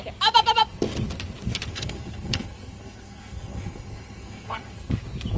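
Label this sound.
goat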